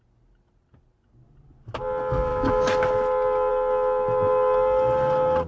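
Car horn held in one steady blast of about four seconds with two close notes sounding together, starting about one and a half seconds in and cutting off sharply.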